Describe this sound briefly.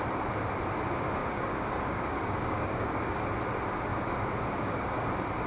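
Steady road and engine noise of a moving car, picked up by a dashcam microphone inside the cabin: an even rumble and tyre hiss.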